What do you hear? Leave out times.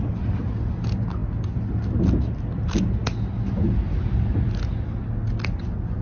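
A 70-year-old black Philip-branded treadle sewing machine stitching fast with a rapid, even rhythm.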